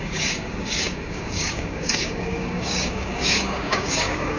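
Rhythmic scraping hiss, roughly two strokes a second, over a low background of outdoor noise.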